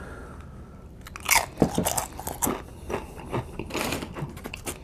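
Close-miked chewing of a mouthful of burrito, with irregular crunchy bites and wet mouth sounds starting about one and a half seconds in.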